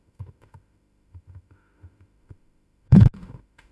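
A few light, scattered computer keyboard keystrokes, then about three seconds in a single short, loud thump, the loudest sound here.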